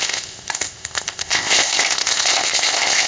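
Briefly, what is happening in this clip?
Clear plastic wrap around a stack of trading cards crinkling and crackling as gloved hands work at tearing it open.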